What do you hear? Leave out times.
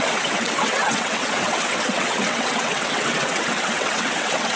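A shallow river rushing steadily over rocks.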